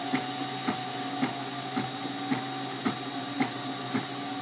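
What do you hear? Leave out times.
MakerBot Replicator 3D printer running a print: a steady hum from its extruder fans and motors.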